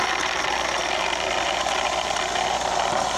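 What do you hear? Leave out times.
Small pull wagon's wheels rattling steadily over asphalt as it is towed by a rope, with a few sharp knocks now and then.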